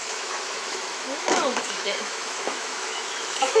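Steady rush of running water at a penguin pool. There is a single sharp knock about one and a half seconds in.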